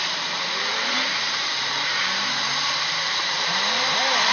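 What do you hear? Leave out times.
Road traffic passing close to a stationary car, heard from inside it: a steady hum of engines and tyres.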